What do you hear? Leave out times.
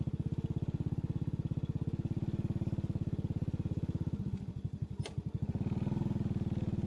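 Small motorcycle engine running steadily at low speed, its note dipping briefly several times as the throttle is eased.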